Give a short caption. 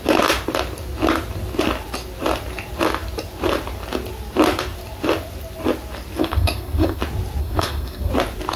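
Slate pencil bitten and chewed close to a lapel microphone.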